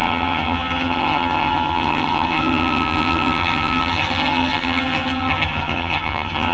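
Side-by-side UTV engine running while driving on a dirt trail, its pitch rising and falling as the throttle changes, over a steady low rumble and a few knocks from the bumps.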